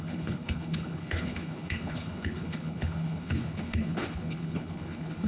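Hands patting and pressing crescent-roll dough flat on a floured wooden tabletop: a scatter of light, irregular taps, about eight of them, over a steady low hum.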